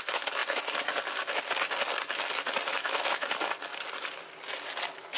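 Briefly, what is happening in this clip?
A sealed plastic bag of flour with grouse meat inside being shaken to dredge the meat, the plastic crinkling rapidly and without a break.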